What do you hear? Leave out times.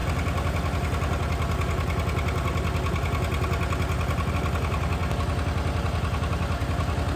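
John Deere 630's two-cylinder engine running as the tractor drives along, its exhaust popping in a fast, even beat, heard from the seat close beside the exhaust stack.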